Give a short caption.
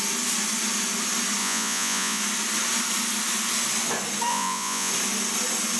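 BR Standard Class 4 4-6-0 steam locomotive standing with steam hissing from it: a steady hiss over a low, even hum.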